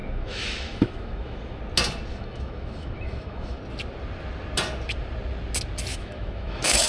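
A few short hisses and sharp metal clicks over a steady low rumble, from bleeding the fuel system of a Perkins diesel generator engine: air is still coming out with the fuel.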